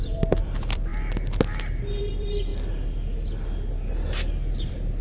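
A few sharp clicks and knocks in the first couple of seconds as the phone is handled and set down on the concrete, then bird calls, a crow cawing and a few short chirps, over a steady low rumble.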